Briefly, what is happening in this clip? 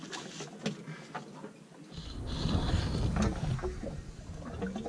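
Light clicks and knocks of hands working dough in a plastic bowl and setting rolls into a metal cooking pot.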